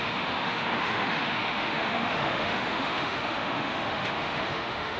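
A steady, even rushing noise outdoors, with no distinct events.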